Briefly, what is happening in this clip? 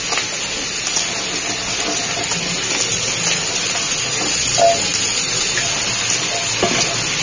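Freshly added potato sticks frying in hot oil in a pan, a steady sizzle with a few faint scattered pops and clicks.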